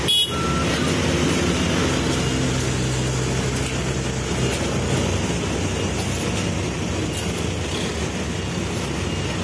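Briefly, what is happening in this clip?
Backhoe loader's diesel engine running steadily as it works.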